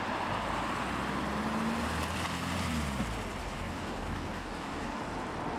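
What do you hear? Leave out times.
Cars driving past one after another on a wet road: engines running over a steady hiss of tyres on wet tarmac.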